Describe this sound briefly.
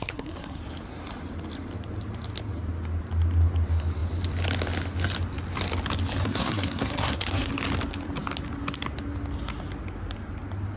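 Crinkling of a Trader Joe's plastic popcorn bag being picked up and handled.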